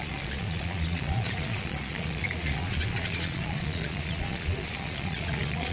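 Open-field ambience: a low rumble of wind on the microphone, with scattered faint, short high chirps.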